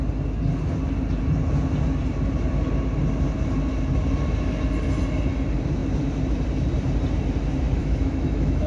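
LNER Class 800 Azuma train running through the station, a steady rumble of wheels on rails with a faint hum running through it.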